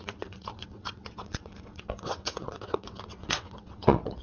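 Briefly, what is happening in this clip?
Close-up eating of a seafood boil: steady chewing with wet mouth sounds and irregular crunching and crackling of crab shell, with a few louder cracks scattered through.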